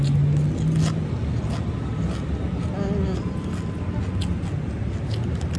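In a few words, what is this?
chewing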